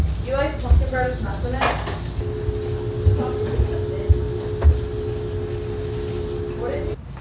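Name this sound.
footsteps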